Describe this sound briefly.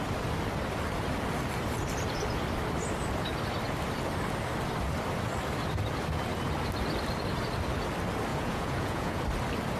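Steady rushing of running water, an even hiss with no rhythm, with a few faint high chirps scattered through it.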